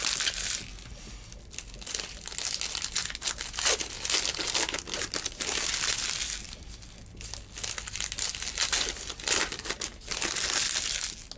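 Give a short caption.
Foil wrappers of trading-card packs crinkling and tearing as the packs are ripped open by hand, in repeated bursts with short pauses between.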